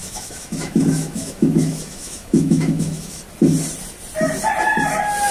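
Marker pen writing on a whiteboard: a series of short squeaky strokes about a second apart, with a thin higher squeak in the last second and a half.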